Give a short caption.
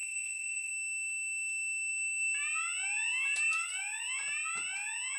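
Wheelock fire-alarm speaker strobe sounding an alert tone. A small click comes first.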